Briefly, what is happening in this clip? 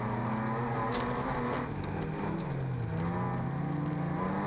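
A jokkis race car's engine heard from inside the stripped cabin, revving hard.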